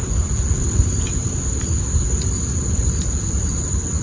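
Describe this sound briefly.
A steady, high-pitched trill of insects, with a low background rumble beneath it and a few faint ticks.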